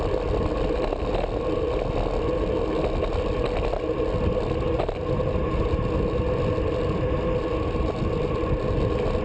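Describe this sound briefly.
Wind rushing over a handlebar-mounted GoPro on a road bike at speed, mixed with tyre noise on asphalt: a loud, steady rush with a constant hum through it.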